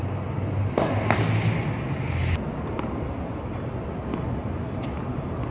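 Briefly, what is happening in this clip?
Tennis serve.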